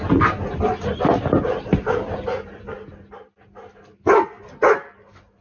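A dog panting in quick, rhythmic breaths, then two sharp barks about half a second apart near the end.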